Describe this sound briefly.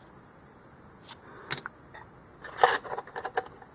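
Cardboard 2x2 coin holders with coins in them being handled and sorted through.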